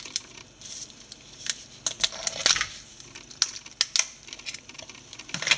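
Irregular clicks and cracks of a boiled blue crab's shell being pried off and broken apart by hand.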